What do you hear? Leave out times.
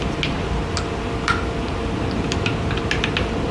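Small metallic clicks and ticks of a hand tool and circlip against a motorcycle rear brake master cylinder as the circlip is turned in its groove, the check that it is properly seated.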